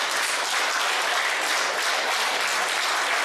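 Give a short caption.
Audience applauding steadily, dense continuous clapping.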